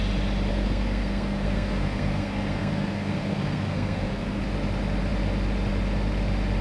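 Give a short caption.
Steady low background hum with a few constant tones: room tone of a home recording, such as a computer's fan or electrical hum picked up by the microphone.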